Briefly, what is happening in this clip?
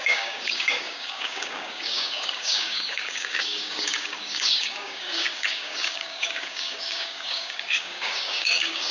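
Eating sounds at a meal: chewing and mouth smacks, with scattered sharp clicks of spoons and forks against ceramic plates and bowls.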